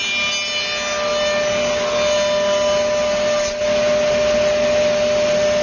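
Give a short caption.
Woodmaster two-head, four-cutter CNC tenoning machine at work, its spindle motors running with a steady whine while the cutters machine tenons into a clamped wooden rail.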